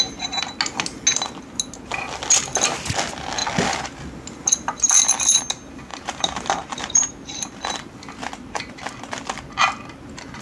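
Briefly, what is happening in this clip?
Metal clinking and jingling from a Honda CBR250R's cam chain and camshafts being handled, the loose chain links and sprockets rattling against each other in irregular small clicks.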